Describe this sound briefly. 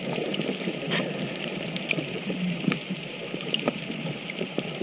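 Underwater ambience heard through a GoPro's waterproof housing: a steady watery hiss with scattered faint clicks and a few louder knocks.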